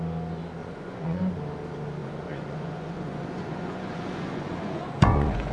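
Steady low drone of heavy machinery at a tunnel shaft head, shifting slightly in pitch about a second in, then a sudden loud thump near the end.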